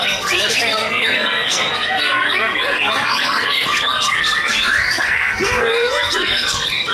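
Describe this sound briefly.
White-rumped shamas (murai batu) singing over one another in a dense chorus of rapid whistles, trills and chattering notes.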